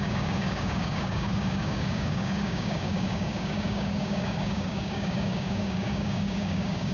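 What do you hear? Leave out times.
Covered hopper cars of a grain train rolling past on the mainline.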